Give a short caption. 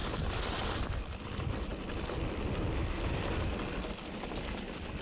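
Mountain bike riding down a dirt singletrack: tyres rolling over the ground with frequent clicks and rattles from the bike, under wind rumble on the microphone.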